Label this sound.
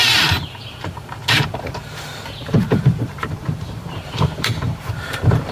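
drill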